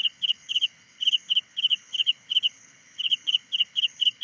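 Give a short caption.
Carolina ground cricket singing.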